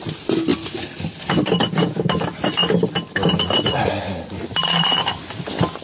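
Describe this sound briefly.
Empty green glass beer bottles clinking and knocking against each other as they are pulled from a wooden box and dropped into a cloth sack.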